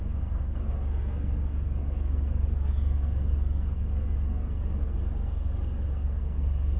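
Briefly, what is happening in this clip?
Steady low rumble inside a parked car's cabin, with a few faint light clicks scattered through it.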